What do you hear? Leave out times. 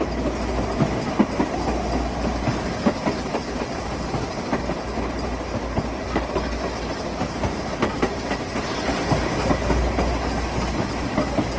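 Narrow-gauge steam locomotive Welsh Pony running, heard from its tender, with wheels clattering over the rail joints.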